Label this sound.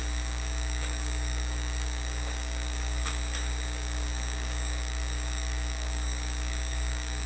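mains hum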